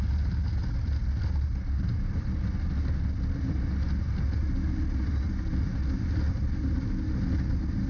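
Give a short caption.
Honda CB500X motorcycle cruising at steady highway speed: a constant, heavy wind rush on the camera microphone over the engine's drone.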